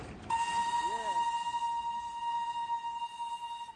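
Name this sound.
steam whistle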